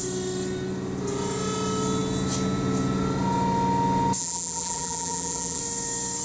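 Standing trolleybus's onboard equipment humming steadily, with a low hum, a few thin whining tones and a high hiss. About four seconds in, the hiss jumps up suddenly as something switches on.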